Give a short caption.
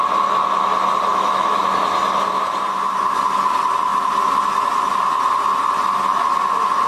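Steady drone of machinery running, with a constant high hum over a noisy wash.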